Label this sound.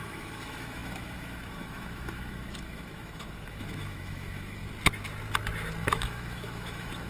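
SUV engine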